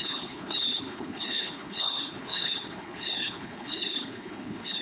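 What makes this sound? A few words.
bird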